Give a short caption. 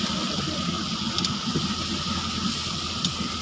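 Chicken pieces sizzling in hot oil in a karahi over a gas flame, with a spatula scraping and clicking against the pan now and then.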